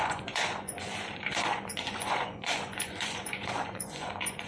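Hand mixing boiled moong beans with chopped vegetables and broken gathiya in a plastic bowl: irregular clicks and rustles.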